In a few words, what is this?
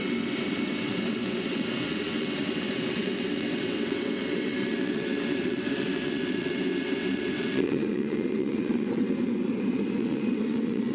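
blower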